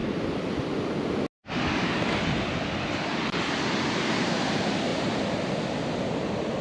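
Rough ocean surf breaking and washing up a sandy beach, a steady rushing wash with some wind on the microphone. The sound drops out completely for a moment about a second in, then carries on.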